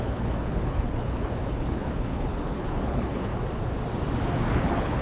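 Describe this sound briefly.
Wind rushing over the microphone in flight under a paraglider.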